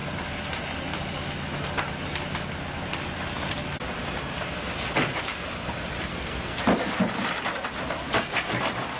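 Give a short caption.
Burning timber roof frame crackling.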